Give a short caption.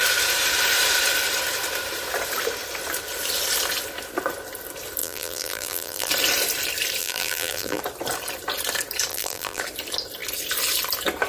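Chicken broth being poured from a carton into a pot of vegetables.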